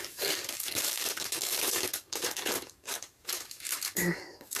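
Clear plastic packaging of a cross-stitch kit crinkling in irregular bursts as it is handled and opened.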